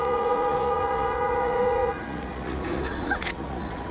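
A car horn held in one steady honk for about two seconds, cutting off suddenly.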